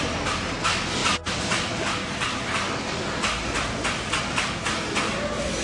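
Metal fabrication workshop noise: a steady hiss with irregular sharp knocks, about two or three a second, typical of sheet metal being hammered and worked.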